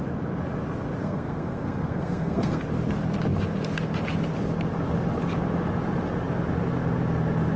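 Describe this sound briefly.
A car running steadily at low speed, engine hum and road noise.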